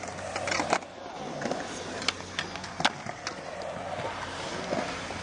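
Skateboard wheels rolling on a concrete skatepark bowl, with several sharp clacks of boards striking the concrete, the loudest about three seconds in.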